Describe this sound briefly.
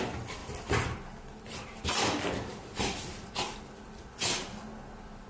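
A Goldendoodle huffing at a piece of banana.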